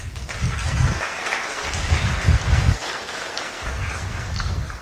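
Audience applauding at the end of a conference talk, stopping abruptly near the end.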